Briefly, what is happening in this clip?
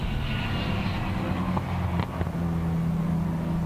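Jaguar XJS racing car's engine running hard at a steady pitch as the car drives past and away.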